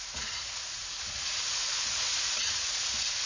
Frying onion
Frying large amount of the onion.
cook, fry, oil, onion